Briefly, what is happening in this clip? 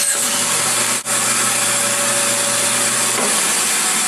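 Power saw running steadily while wood is fed through it.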